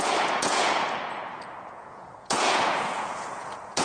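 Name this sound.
handgun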